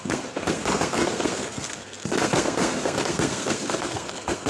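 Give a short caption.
Fireworks going off in a dense, continuous barrage of rapid bangs and crackles, letting up briefly a few times.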